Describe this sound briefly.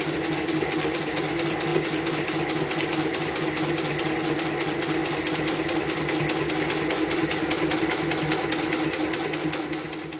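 Singer 201 electric sewing machine running at speed, stitching through four layers of sailcloth.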